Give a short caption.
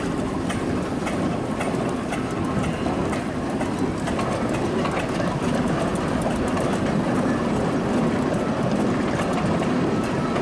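Steam roller on the move: a steady mechanical clatter with many small rapid clicks, from its engine and gearing and its iron rolls running over the gravel.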